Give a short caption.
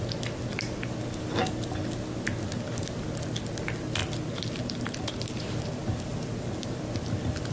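Silicone spatula stirring and pressing creamy butter in a glass bowl: soft squishing with many small, irregular clicks of the spatula against the glass, over a faint steady low hum.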